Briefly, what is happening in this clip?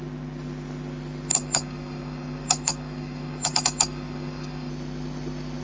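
Computer mouse buttons clicking: two pairs of clicks, a quick run of four.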